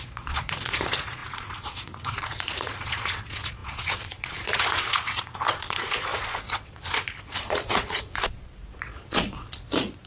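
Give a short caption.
Hands squeezing, folding and stretching slime mixed with small foam beads. It gives a dense run of wet crackles, pops and sticky tearing sounds.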